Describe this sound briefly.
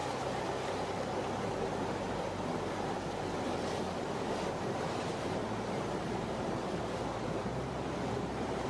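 Steady rush of a mountain stream's water running over rocks, an even, unbroken noise, the stream running high after days of heavy rain.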